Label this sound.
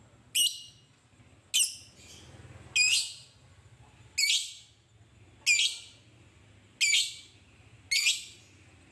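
lovebird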